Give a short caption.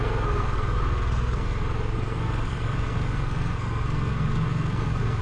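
Small gasoline engine of a Graco line-striping machine running steadily at a constant speed.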